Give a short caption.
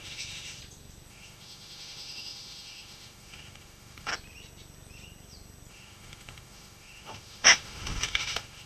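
Scattered chirps of small birds over a steady outdoor hiss.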